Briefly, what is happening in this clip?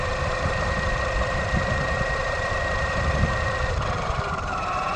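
Axial Yeti XL RC truck driving over concrete, heard from its onboard camera: the electric motor and drivetrain gears whine, the pitch rising and falling with speed, over a constant rumble from the tyres and chassis.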